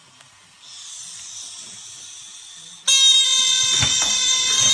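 Air escaping through the stretched neck of a balloon. A soft hiss first, then about three seconds in a loud, steady, high squeal, with a knock about a second after the squeal begins.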